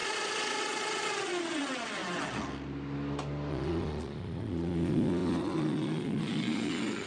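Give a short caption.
Small two-stroke outboard motor running on a test stand.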